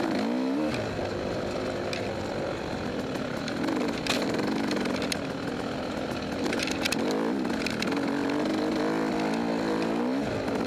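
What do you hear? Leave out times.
Two-stroke single-cylinder engine of a KTM 300XC enduro bike, heard from on board, revving up and down again and again as the throttle is worked through tight trail. Occasional sharp clicks sit over the engine.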